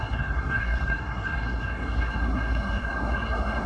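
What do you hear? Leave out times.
Canadian National diesel locomotive 3023 approaching with a freight train.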